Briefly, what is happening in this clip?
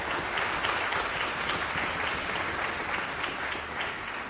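Audience applauding in a hall.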